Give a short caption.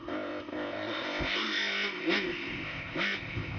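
KTM SX 105 two-stroke dirt bike engine, revved hard and shut off again and again as it is ridden around a motocross track, with a steady rush of wind noise.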